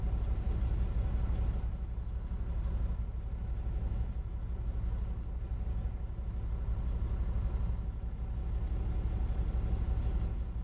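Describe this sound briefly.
Heavy-haul semi truck's diesel engine running steadily while hauling an oversize load.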